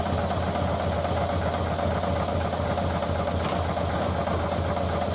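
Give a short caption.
A loaded Ragasa 4x4 truck's diesel engine running steadily without revving.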